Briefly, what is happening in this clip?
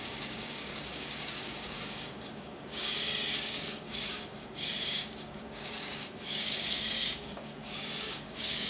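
Lego Mindstorms NXT 2.0 servo motors and gear trains of a pen plotter whirring in a string of short, stop-start runs as they move the pen carriage while drawing.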